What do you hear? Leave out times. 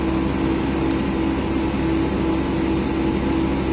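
Engine of a passenger motor boat running steadily at cruising speed: a constant loud drone with an unchanging hum, over a steady hiss.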